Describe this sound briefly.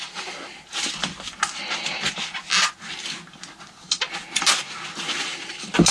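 An 8.5-inch scooter tyre being worked off its wheel rim by gloved hands: irregular rubber scraping and rubbing, with scattered knocks of the wheel being handled.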